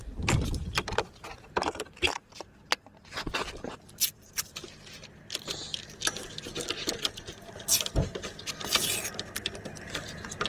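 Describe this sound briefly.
Black cloth wiring-harness tape being pulled off its roll and wound around a car's wiring loom: irregular crackling, tearing and scraping as the tape unrolls and the cable bundle is handled.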